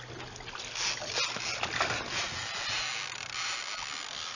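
Fishing reel drag giving a steady high whine as a hooked sturgeon takes line, starting about a second in and stopping just before the end. A boat motor hums low underneath.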